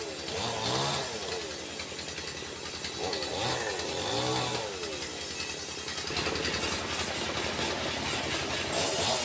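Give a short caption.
Engine-driven sawmill running and cutting a log.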